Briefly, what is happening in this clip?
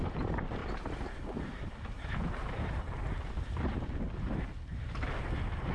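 Wind rushing over the camera microphone and knobby mountain bike tyres rolling fast over a dry dirt trail, with the bike rattling and jolting over roots and bumps.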